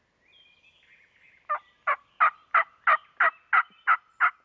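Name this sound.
turkey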